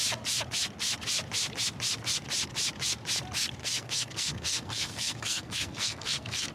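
Hand trigger spray bottle spritzing onto hair: a run of about two dozen quick hissing sprays, roughly four a second, that stops about a second before the end.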